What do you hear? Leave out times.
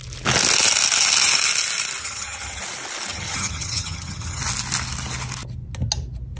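A plastic bag of hard wax beads being torn open and crinkled, with many sharp crackles.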